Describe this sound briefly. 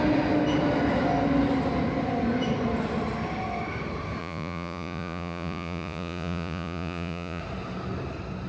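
Electric commuter train running past on the rail line.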